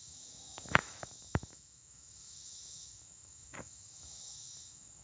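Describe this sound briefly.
Steady insect chorus, a high-pitched drone that pulses gently.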